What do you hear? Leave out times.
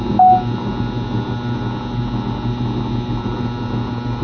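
Steady low electrical hum.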